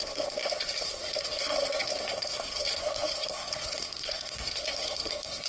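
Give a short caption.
Underwater ambience recorded beside a rocky reef: a dense, continuous crackle of small clicks over a faint steady hum.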